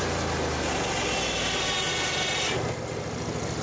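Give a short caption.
Hud-Son portable bandsaw mill's engine running at full speed while its band blade cuts through a log.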